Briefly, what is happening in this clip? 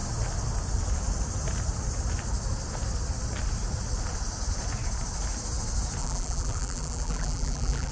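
Insects chirring steadily in the park's trees as one continuous high-pitched drone. Under it are a low rumble and faint, irregular ticks of footsteps on a dirt path.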